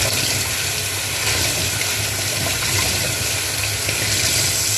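Kitchen tap running steadily into a stainless steel sink, the stream splashing over a sponge being rinsed under it.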